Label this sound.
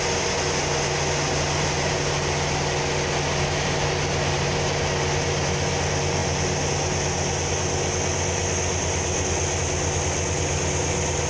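aircraft engine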